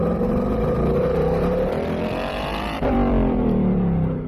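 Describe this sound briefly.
Ford Mustang GT's 5.0 L V8 through its active-valve performance exhaust, heard from right at the tailpipe as the car accelerates.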